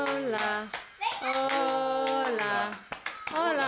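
Singing with long held notes, mixed with sharp claps about three a second.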